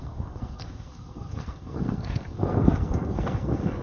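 Footsteps on a path, a run of soft thuds, over a low rumble of wind on the microphone; they get louder about halfway through.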